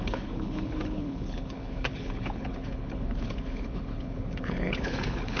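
Two people biting into and chewing bacon cheeseburgers, with soft, uneven mouth and chewing noises and one sharp click a little over one and a half seconds in.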